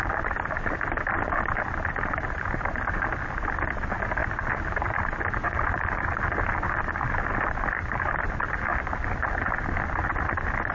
Kuktiškės, Lithuania, swampy lake
Hydrophone in the swampy lake